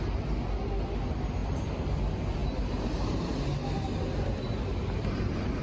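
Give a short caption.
City buses and traffic at a bus terminal: a steady, loud, low noise of engines and road traffic with no breaks.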